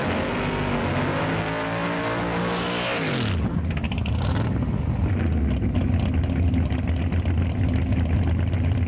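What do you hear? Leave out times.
Drag cars' V8 engines at full volume.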